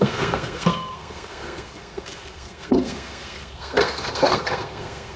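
A few sharp clinks and knocks of the oil-filling gear being handled and pulled away from the transfer case filler hole, the loudest about three seconds in and a short cluster near the end.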